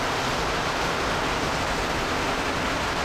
Cleveland Way, Whitby, UK - incoming tide on a slipway ...
incoming tide on a slip way ... SASS ... background noise ... footfall ... dog walkers etc ...